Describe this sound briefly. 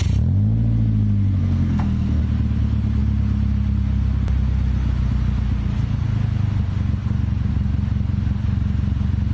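Toyota Avanza's four-cylinder engine idling through an HKS Black Titanium large-can aftermarket muffler.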